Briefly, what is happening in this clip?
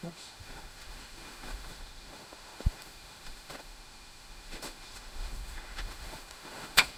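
Handling of a heavy oilskin coat and its liner: faint rustling of the fabric with a few scattered sharp clicks and knocks.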